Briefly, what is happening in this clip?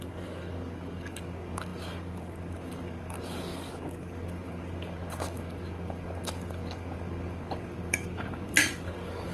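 Close-up chewing and biting of spicy noodles, with sharp clicks of cutlery against the plate and bowl now and then, over a steady low hum.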